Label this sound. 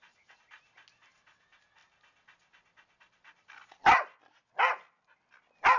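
dog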